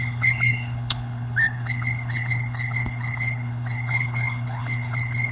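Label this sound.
parrot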